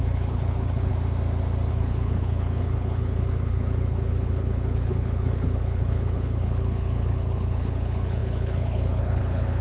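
A steady low rumble with a faint hum above it, unchanging in pitch and level, typical of an engine running at idle.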